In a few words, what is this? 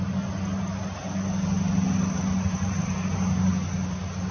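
engine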